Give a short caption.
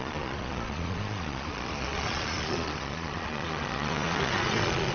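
Street traffic passing close by: cars driving through an intersection one after another, their engine and tyre noise swelling and fading.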